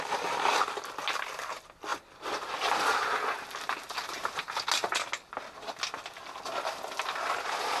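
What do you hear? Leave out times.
Footsteps crunching and scraping over loose rock rubble.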